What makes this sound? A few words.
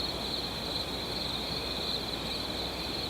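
insects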